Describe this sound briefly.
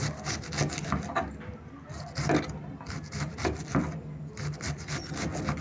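Kitchen knife shredding a hard head of cabbage.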